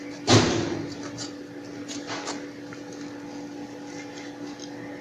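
A knife cutting into a raw jackfruit's rind, with a sudden loud scrape about half a second in that fades over half a second. A few faint clicks and rustles follow over a steady low hum.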